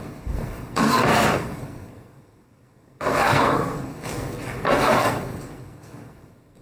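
Metal bench scraper scraping across a wooden cutting board as it works under and folds sticky bread dough. There are three main strokes, each starting sharply and fading, about a second and a half to two seconds apart.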